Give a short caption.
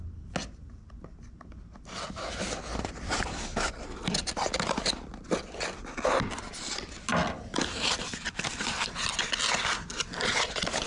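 Small paperboard retail box being opened by hand. A few light clicks come first.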